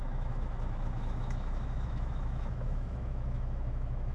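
Kenworth T880 semi truck's Cummins diesel engine running, heard from inside the cab as a steady low drone with road noise.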